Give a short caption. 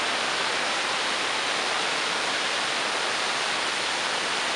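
Pontiac big-block V8 drag-racing engine on an engine dyno, running through short open headers.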